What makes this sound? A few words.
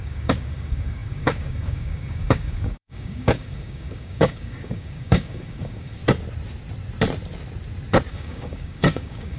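chopping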